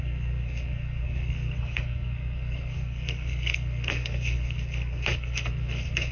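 A deck of tarot cards being shuffled by hand: light clicks and flicks of the cards, sparse at first and growing busier from about halfway on, over a steady low hum.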